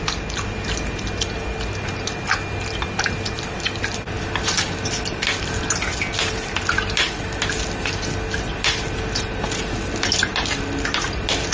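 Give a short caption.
Metal spoon pressing and scraping wet grated ginger pulp against a mesh strainer, giving faint, irregular small clicks and scrapes, with ginger syrup dripping through into the glass bowl below.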